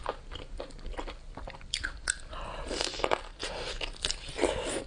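Biting into and chewing pieces of spicy sauced meat, with many short, irregular crunches.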